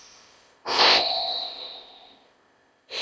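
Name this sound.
breathing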